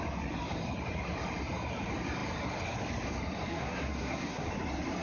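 Container freight train wagons rolling past close by, with a steady rumble of steel wheels on rail.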